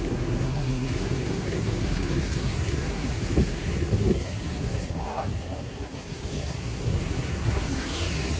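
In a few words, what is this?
vehicle horn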